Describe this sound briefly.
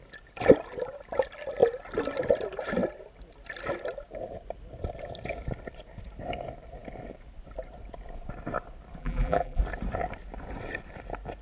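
Muffled underwater water movement.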